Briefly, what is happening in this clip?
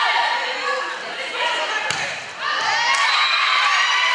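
Volleyball players shouting and calling out in a gym, over about seven sharp thumps of the ball being hit and bouncing on the hardwood court.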